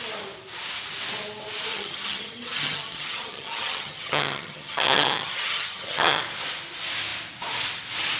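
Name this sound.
paintbrush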